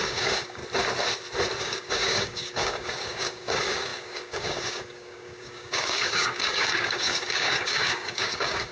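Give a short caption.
Newspaper rustling and crinkling as gloved hands press and smooth dampened sheets over a crumpled-paper form, in quick irregular strokes.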